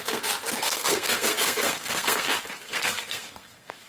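A mail-order parcel of books being opened by hand: its packaging crinkles and crunches in quick irregular rustles, then dies down near the end.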